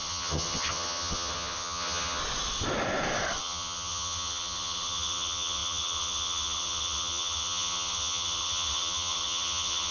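Dental suction tip running with a steady hiss, with a brief louder rush of air and fluid about three seconds in.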